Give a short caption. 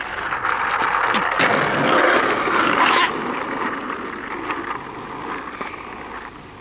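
Skateboard wheels rolling on asphalt, a rushing noise that swells and fades in waves. Several sharp clacks from the board break through it.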